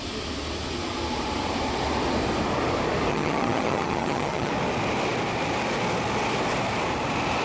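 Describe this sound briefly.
Meitetsu 2000 series μSKY train passing through a station at speed without stopping.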